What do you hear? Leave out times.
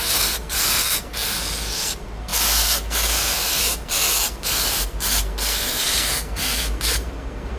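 Cyclo aerosol brake cleaner sprayed through a straw nozzle onto a bicycle's rear cassette in short hissing bursts: a few early on.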